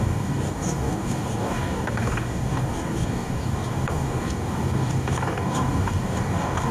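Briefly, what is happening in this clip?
Nuttall's woodpecker nestlings begging from inside the nest cavity.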